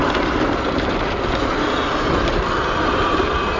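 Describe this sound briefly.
Sur Ron X electric dirt bike being ridden: a faint electric motor whine rising and falling with speed over a steady, rough rumbling noise.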